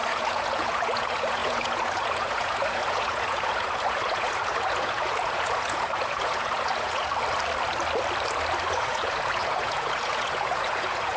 中路坑溪, 桃米里 - Stream and bird sound
Stream and bird sound
Zoom H2n MS+XY